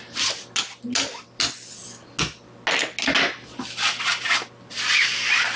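Clay casino chips clicking and playing cards being handled on a felt blackjack table as a hand is cleared: a run of sharp separate clicks, then a longer sliding rustle of cards being scooped up about four and a half seconds in.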